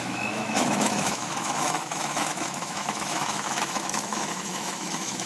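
Electric countertop blender running steadily, crushing ice and red fruit into a smooth juice; it gets louder about half a second in.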